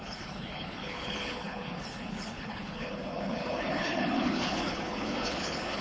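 Jet airliner landing, its engine noise a distant steady rush that swells to its loudest a little past halfway and then eases.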